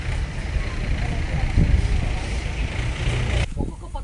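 Steady outdoor field noise: a rushing hiss with a low rumble and faint voices mixed in. It cuts off sharply near the end.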